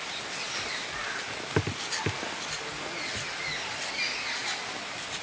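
A kitchen knife cutting rolled dough into pieces, knocking on a round rolling board three times about one and a half seconds in. Faint bird chirps sound in the background.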